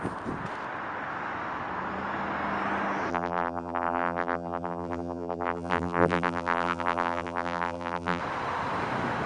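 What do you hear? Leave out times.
Steady noise of dense multi-lane highway traffic: tyre noise and engines of cars and tractor-trailers passing below, swelling and easing as vehicles go by.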